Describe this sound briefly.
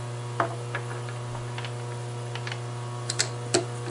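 Milling machine spindle running with a steady whine while an end mill cuts a flat on a steel bolt's square head, the cut adding a hiss.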